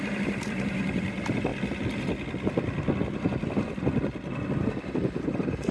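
Evinrude outboard motor idling steadily, a low even hum under uneven rumbling noise.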